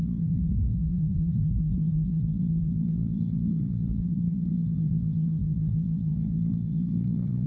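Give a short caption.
Sport motorcycle engine running steadily at cruising revs, heard from the rider's seat.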